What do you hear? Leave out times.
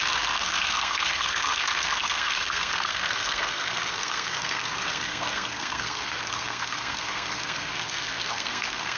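Small tiered tabletop decorative fountain: water trickling and splashing steadily from its bowls into the basin below. Louder for most of the stretch.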